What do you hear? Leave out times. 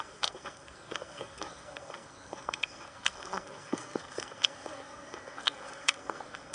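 Close-up eating sounds: chewing with many sharp clicks and smacks, and a knife and fork cutting and scraping on a wooden board. A steady buzz of insects runs underneath.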